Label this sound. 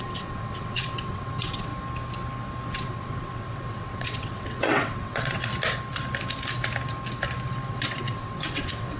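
plastic parts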